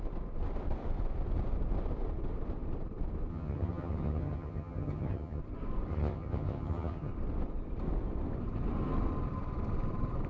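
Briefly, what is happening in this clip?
Vehicle driving along a road: steady, loud road and wind noise heavy in the low end.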